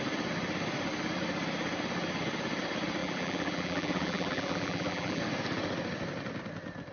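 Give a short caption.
Electric hand mixer running steadily, its wire beaters whisking a foamy egg mixture in a plastic bowl.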